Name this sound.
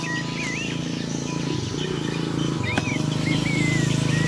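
engine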